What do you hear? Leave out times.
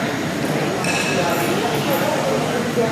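Indistinct background chatter of many people in a large hall, steady throughout.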